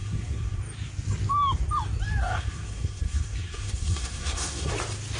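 German shorthaired pointer puppy whimpering: three or four short, high whines about one and a half seconds in, over a steady low rumble.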